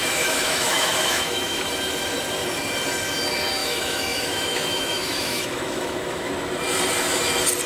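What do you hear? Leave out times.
Woodworking band saw running, its blade cutting through a wooden board. A high hissing cutting noise comes and goes.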